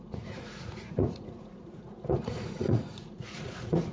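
Spatula folding flour into whisked egg-white waffle batter in a mixing bowl: four dull knocks about a second apart as the spatula strikes the bowl.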